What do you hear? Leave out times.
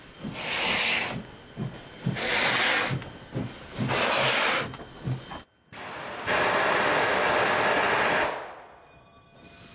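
D&RGW K-36 2-8-2 steam locomotive #488 starting away slowly with its cylinder cocks open.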